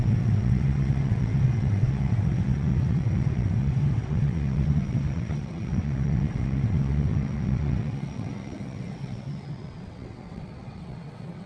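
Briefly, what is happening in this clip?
Learjet 25D's twin turbojet engines running on the ground with a high whine over a low rumble.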